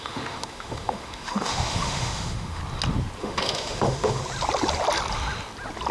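Canoe paddle strokes: the blade pulling through the water with splashing and dripping, in uneven surges that grow louder about one and a half seconds in.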